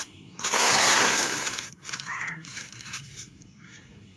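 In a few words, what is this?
aluminium foil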